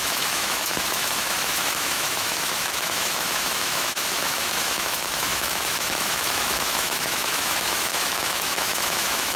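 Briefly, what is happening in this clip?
Steady rain pattering, a dense hiss studded with many small drop ticks.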